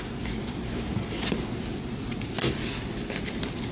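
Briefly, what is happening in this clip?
2022 Bowman baseball cards being flipped through by hand and laid down on a table: faint, irregular snaps and clicks of card stock.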